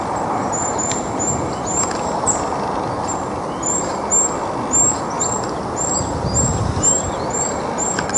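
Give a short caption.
River water running steadily.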